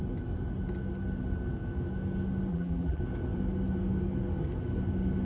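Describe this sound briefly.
Jet airliner cabin noise: the engines run with a steady hum and a couple of held tones as the plane moves on the ground, growing slowly louder.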